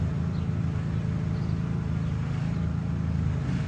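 An engine idling steadily: a low, even rumble with no change in speed.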